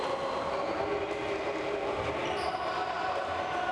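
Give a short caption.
Steady, loud din of an indoor badminton hall, with drawn-out squealing tones that shift in pitch over a wash of noise.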